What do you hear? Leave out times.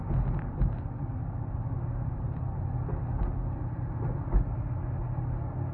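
Car driving: a steady engine and road hum, with a few light knocks scattered through it.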